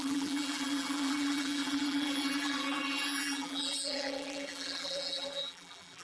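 Makita RT0701C trim router on a CNC machine, its small bit carving a detailed pattern into a cedar board: a steady whine over a wash of cutting noise. About three and a half seconds in it briefly gets louder, and about a second before the end it drops away sharply.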